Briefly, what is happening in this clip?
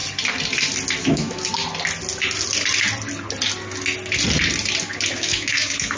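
Water running from a small wall tap and splashing into cupped hands as they scoop it up to rinse the mouth and face during wudu ablution, with uneven splashing throughout.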